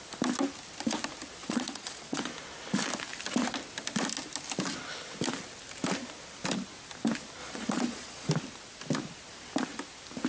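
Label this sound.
footsteps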